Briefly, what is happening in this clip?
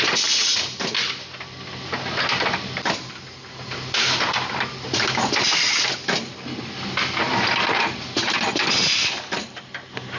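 Rotary perfume-bottle filling machine running.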